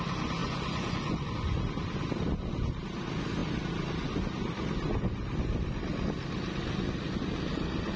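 Motorcycle riding at road speed, its engine running steadily under heavy wind buffeting on the microphone.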